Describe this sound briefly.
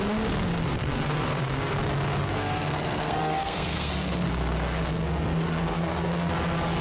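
Race car engine heard from inside the stripped, roll-caged cabin while it is driven hard on track, very loud, with a constant noise of wind and tyres beneath it. The engine note holds fairly steady.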